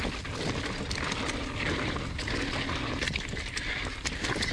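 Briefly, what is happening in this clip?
Wind buffeting the camera microphone over the rumble of mountain bike tyres rolling on a rocky dirt trail, with frequent sharp clicks and rattles from stones and the bike.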